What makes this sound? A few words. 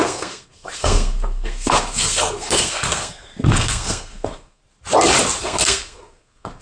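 dog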